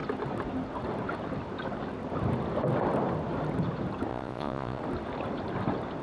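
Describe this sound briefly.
Water rushing and splashing along a small sailboat's hull as it sails, with wind on the microphone. A few sharp knocks stand out.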